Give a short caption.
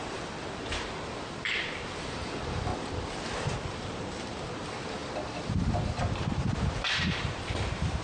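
Ratchet wrench clicking in quick runs while undoing a corroded front sway bar link bolt, with a few knocks before the clicking. The bolt is so corroded that its sleeve turns along with it instead of coming off.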